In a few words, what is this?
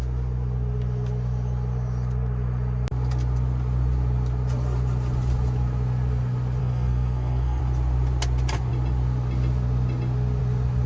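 truck engine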